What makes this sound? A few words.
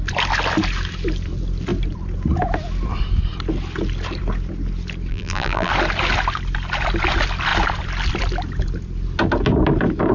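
boat engine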